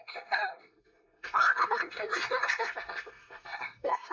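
Girls laughing: a couple of short vocal sounds, then loud giggling that breaks out about one and a half seconds in.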